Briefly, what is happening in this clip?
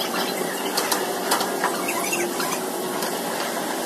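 A wash mitt scrubbed over a soapy car body, with scattered squeaks and clicks over a steady hiss.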